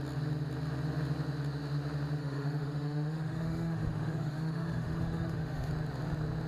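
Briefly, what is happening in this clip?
Blade mQX micro quadcopter's four small brushed motors and propellers buzzing steadily in flight, heard from the camera mounted on the craft.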